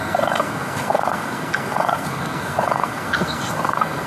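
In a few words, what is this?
turkey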